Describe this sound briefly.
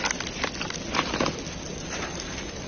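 Fish grilling over an open fire.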